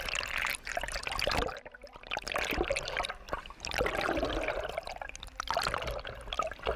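Lake water splashing and gurgling against a waterproof action camera as it is dunked in and out of the water at the side of a boat.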